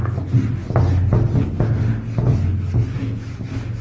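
Whiteboard duster wiping across a whiteboard in a series of short rubbing strokes, over a steady low hum.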